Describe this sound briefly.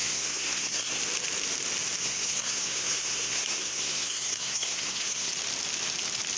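Heavy rain pouring down steadily: an even, unbroken hiss of drops on the ground.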